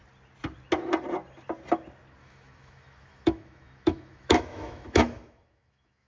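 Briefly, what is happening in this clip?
Hammer strikes on a stamped-steel oil pan's bolt flange, body-working the flange flat where over-tightened pan bolts pulled it up around the bolt holes. The blows come in irregular groups of a few strikes with short pauses between.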